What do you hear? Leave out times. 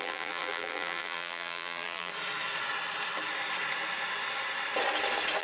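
Handheld gas blowtorch hissing steadily while heat-softened underseal is scraped off a car's steel underside.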